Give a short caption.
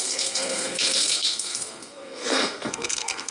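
Water wrung from a wet microfiber rag splashing and trickling into a ceramic bathroom sink in uneven spurts.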